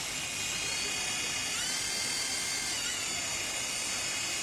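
Mini toy helicopter's small electric motors and coaxial rotors spinning with a high, steady whine. The pitch rises about a second in and again just under two seconds in, then drops back around three seconds in.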